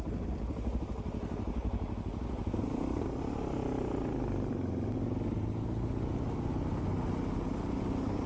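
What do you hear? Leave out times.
Dual-sport motorcycle engines running at riding speed, heard from the rider's own bike with steady wind rush.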